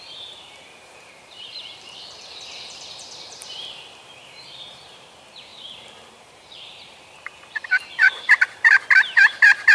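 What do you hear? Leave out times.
Turkey yelping.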